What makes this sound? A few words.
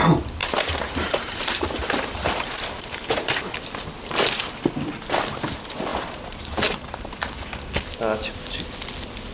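footsteps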